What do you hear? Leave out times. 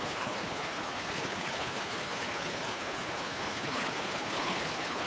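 Large winter ocean waves breaking and white water washing over a rocky shore: a steady, unbroken rush of surf.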